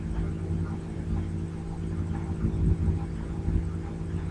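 Steady low electrical hum made of several even tones, with a faint background hiss and no speech.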